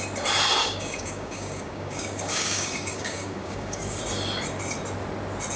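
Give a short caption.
Cable machine in use for slow external-rotation reps.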